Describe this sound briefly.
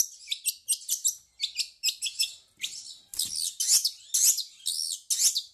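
Long-tailed shrike chattering.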